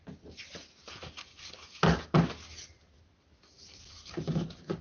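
Paper signatures and a floppy-disk cover being handled and stacked together: soft rustling and sliding of paper, with two sharp knocks about two seconds in, half a second apart, and a few small clicks near the end.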